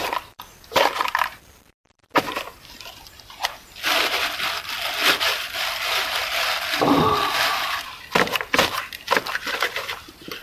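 Leafy plants rustling and crackling as they brush and snap along the side of a wooden boat, with a longer stretch of rustling in the middle and a few sharp knocks after it.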